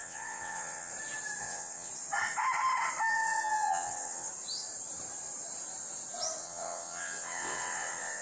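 A rooster crowing once, loud, for about a second and a half starting about two and a half seconds in, its last note held and falling away. Fainter calls come before and after it.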